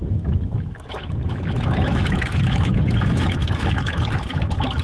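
Old engine oil draining in a steady stream from a 1946 Farmall M's oil pan into a plastic 5-gallon bucket, splashing into the oil already caught, with gusting wind buffeting the microphone.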